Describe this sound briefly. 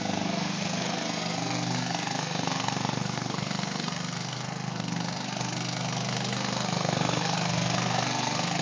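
Small engine of a ride-on concrete power buggy running as it is driven about, its level rising and falling a little with the throttle. A few sharp knocks sound over it.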